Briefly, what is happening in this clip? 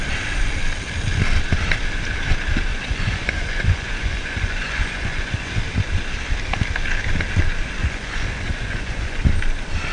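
Mountain bike riding over a dirt trail: tyres on dirt with a steady whir, and many irregular low knocks and rattles from the bike jolting over bumps.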